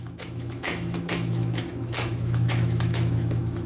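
A deck of tarot cards being shuffled by hand: soft, irregular card clicks and flutters, a few each second, over a steady low hum.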